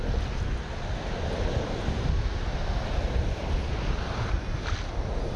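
Surf breaking and foaming around shallow water, with wind rumbling steadily on the microphone.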